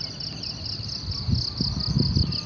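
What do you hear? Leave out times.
Insects calling in a steady, high-pitched, rapidly pulsing chorus.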